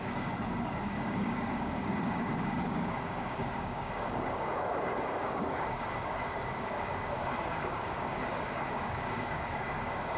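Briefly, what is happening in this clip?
A train running steadily at speed on rails.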